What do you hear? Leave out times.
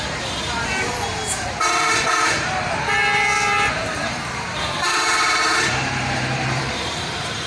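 A convoy of buses and cars passing close by with engines running, sounding sirens that glide slowly up and down and fast warbling horns.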